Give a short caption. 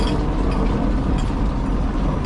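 Fishing boat's engine running steadily with a low rumble, with a few light clicks over it.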